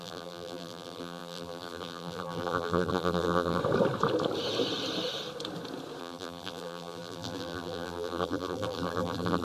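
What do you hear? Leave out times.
Scuba diver breathing through a regulator, heard underwater.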